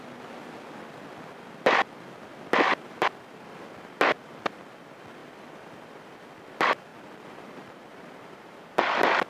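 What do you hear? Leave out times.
Cockpit headset intercom feed of a small plane.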